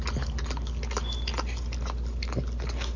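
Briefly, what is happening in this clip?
A Boston Terrier mother licking and mouthing her newborn puppy to clean it after birth.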